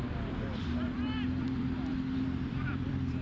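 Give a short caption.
Steady low drone of a motor vehicle's engine running.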